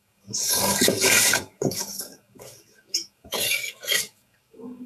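A paintbrush clinking and scraping against a small cup of coffee water: one longer scrape about half a second in, then several brief clinks.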